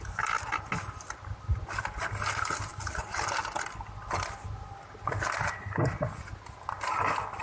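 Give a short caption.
Cats moving about in a cardboard box, rustling the plastic bag and paper packets under them.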